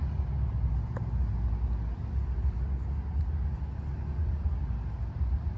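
Steady low outdoor rumble, a dull background drone that wavers a little in strength, with one faint tick about half a second in.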